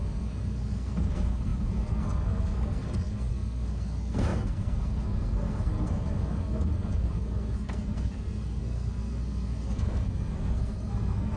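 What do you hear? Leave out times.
John Deere 245 excavator's diesel engine running steadily under digging load, heard from inside the cab, as the bucket works into hard gravel. Occasional clunks of the bucket.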